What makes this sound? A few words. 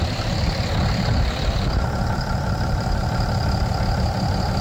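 diesel engine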